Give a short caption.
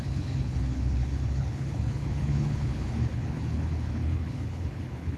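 Low, steady engine rumble, like a motor vehicle running.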